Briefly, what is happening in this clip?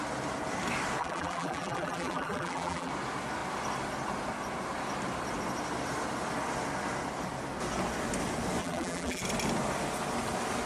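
Car driving slowly along a narrow road, its engine and tyre noise heard from inside the cabin, with a few brief knocks along the way.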